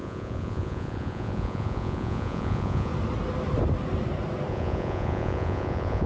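Wind buffeting the microphone on a ship's open deck at sea, a steady rushing rumble that builds slightly, with heavier gusts about three and a half seconds in and near the end. A faint steady hum sits underneath from about two seconds in.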